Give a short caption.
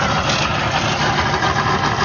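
Boat's outboard motors idling, a steady low hum.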